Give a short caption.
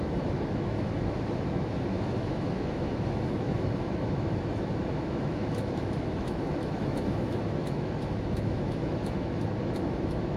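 Steady road and engine noise inside a car cruising at highway speed: an even, low tyre-and-engine rumble that does not change.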